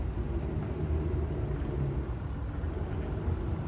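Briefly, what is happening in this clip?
Several vintage tractor engines running as tractors drive slowly past one after another, a steady low engine sound.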